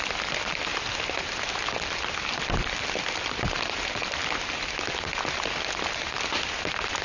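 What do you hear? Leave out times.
Heavy rain falling in a forest, a steady hiss full of sharp individual drop strikes.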